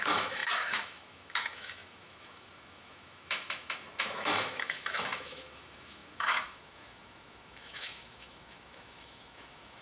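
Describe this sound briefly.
A run of separate sharp metallic clanks, snips and scrapes as thin sheet steel is cut on a bench shear and the cut pieces are handled.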